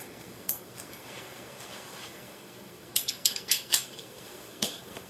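A few small, sharp clicks and taps of screws and a hand tool being handled against the plastic casing of a Pfaff Creative Vision sewing machine. There is one click early, then a quick run of about six clicks a little past halfway, then one more near the end.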